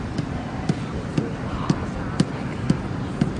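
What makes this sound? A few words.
ticking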